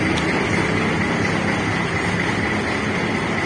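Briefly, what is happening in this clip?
Parked intercity coach bus's diesel engine idling steadily, with a constant high whine above the low hum. The bus has a 'ngorok' (growling) exhaust.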